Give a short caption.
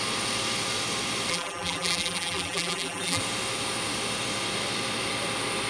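Steady jet turbine noise: an even rush with several high, steady whining tones and no change in level.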